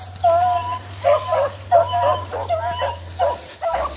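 Beagle giving tongue while running a rabbit track: a string of short, pitched barks, about two or three a second.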